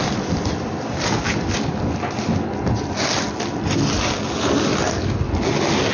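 Clear plastic wrap crinkling and rustling in irregular swishes as it is cut and peeled off a rolled-up mattress.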